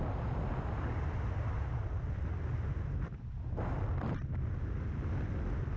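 Wind rushing and buffeting over the camera microphone during a tandem skydive: a loud, steady noise with a short lull about halfway through.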